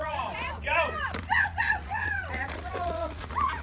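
Children's high-pitched voices calling out and chattering, with a steady low hum underneath.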